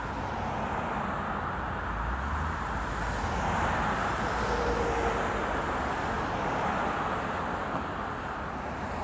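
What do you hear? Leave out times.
Road traffic passing on a multi-lane city road, a steady noise of tyres and engines.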